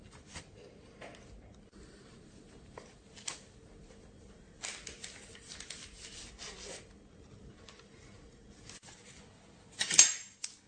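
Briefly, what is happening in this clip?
Table knife cutting and scraping along the crusty edges of a baked caramel cake on baking paper, with small scrapes, taps and paper rustling.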